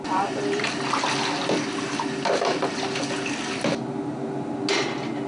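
Water running and splashing in a darkroom sink while plastic developing trays are handled, with several sharp knocks of the trays against the sink. The water noise dies away about three and a half seconds in.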